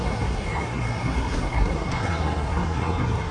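Steady low rumble of passing road traffic, with a faint thin high whine held through most of it.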